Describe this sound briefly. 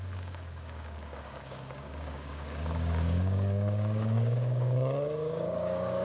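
A car pulls away and accelerates.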